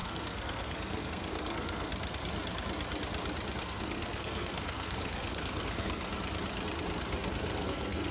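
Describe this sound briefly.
Vintage Hanomag tractor's diesel engine running steadily as the tractor drives along, with a fast, even beat.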